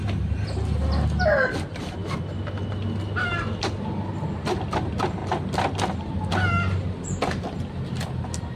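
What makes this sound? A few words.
rooster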